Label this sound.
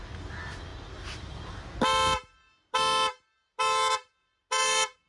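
car horn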